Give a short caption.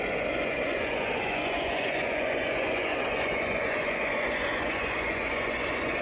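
Simulated truck engine sound from a WPL RC sound board played through a small speaker, running continuously and rising and falling in pitch with the throttle. Five brief louder bursts break in.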